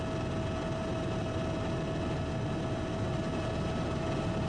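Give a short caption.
Helicopter in flight: steady engine and rotor noise with a constant high whine over a low rumble.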